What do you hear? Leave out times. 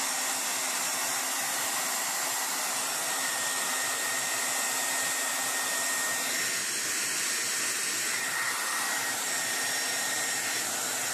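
Hair dryer running steadily: an even whooshing hiss with a high whine that does not change.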